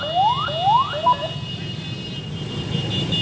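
Police car siren sounding in short rising whoops, about two a second, that stop about a second in. A steady high-pitched tone carries on over a low rumble of engines.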